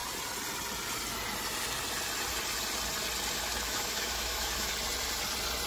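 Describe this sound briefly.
Water from a garden hose splashing onto wet soil and grass at the base of a young plant.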